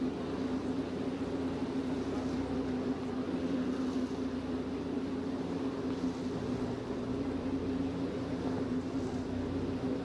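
Steady engine hum of a cruise boat under way, with wind and water noise over it.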